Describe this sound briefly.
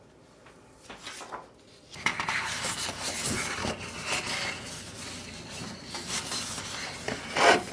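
Sheets of heavy cotton-rag inkjet paper (Hahnemühle Photo Rag Duo, 276 gsm) sliding and rubbing against each other as a sheet is drawn from the pack. A few light rustles come first.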